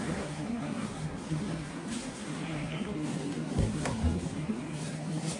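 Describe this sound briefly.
Indoor room tone with a steady low hum, plus rubbing and knocking from a handheld phone being carried between rooms.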